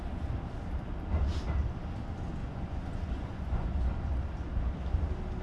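Commuter electric train rolling slowly alongside a station platform as it arrives, heard from inside the car: a steady low rumble, with a short hiss about one and a half seconds in.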